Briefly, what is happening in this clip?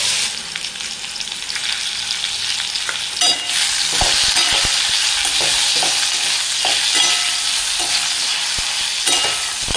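Food sizzling in hot oil in a cooking pan as fish curry is cooked, with a spatula stirring and clicking against the pan.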